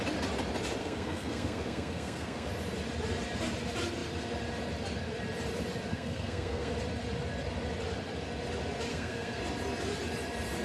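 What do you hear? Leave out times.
Freight cars of a mixed freight train, tank cars and covered hoppers, rolling steadily past: a continuous deep rumble of steel wheels on the rails, with scattered clicks and clacks as the wheels cross rail joints.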